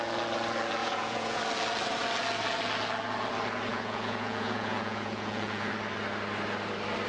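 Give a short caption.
Air ambulance helicopter flying over, a loud continuous rotor-and-engine drone whose pitch slowly drifts as it moves.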